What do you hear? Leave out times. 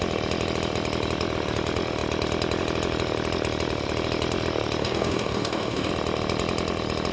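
Small Stihl two-stroke chainsaw idling steadily.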